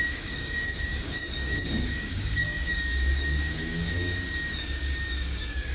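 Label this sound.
dental drill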